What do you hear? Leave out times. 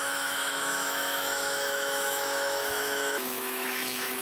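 Agaro Grand 1500-watt electric pressure washer running, its motor-pump whining steadily under the hiss of the spray as it sprays shampoo foam from the foam bottle.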